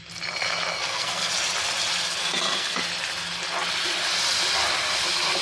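Sugar syrup boiling hard in a pan, a dense bubbling sizzle that comes in about half a second in, while a wooden spatula stirs it. There are a couple of short knocks of the spatula against the pan about two and a half seconds in.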